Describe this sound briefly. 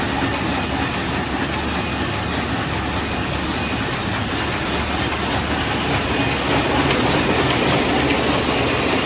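Automatic facial tissue packing machine running, a steady, even mechanical noise with a low hum.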